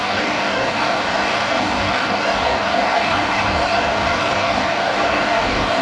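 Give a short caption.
Mini lathe running at a steady speed, its motor and gear train giving an even whine with several constant tones while the tool cuts the cone of a silencer baffle.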